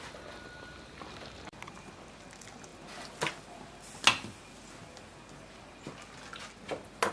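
Metal tongs clinking against a stainless steel pot and colander as boiled pork intestines are lifted out and dropped in, with soft wet squishes. A handful of sharp clinks, the loudest about halfway through.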